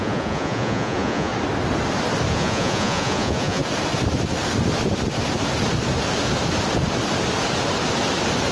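Muddy floodwater rushing through a river bed in a loud, steady, churning rush, with wind buffeting the microphone.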